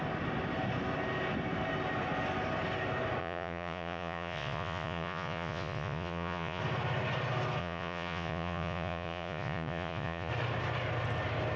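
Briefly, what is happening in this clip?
Two six-axle diesel-electric freight locomotives, a CP Rail EMD SD40-2 leading an Iowa, Chicago & Eastern unit, working under load as they haul a train of autoracks past. Their engines give a loud, steady, evenly pulsing low drone.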